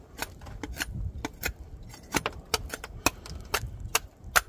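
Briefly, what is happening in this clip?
Wooden clicks and knocks from quarters of a split log being handled and set against each other.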